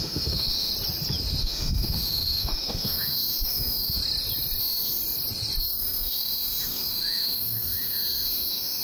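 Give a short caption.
Insect chorus in the bush: a steady, high, pulsing chirring, with a low fluctuating rumble underneath.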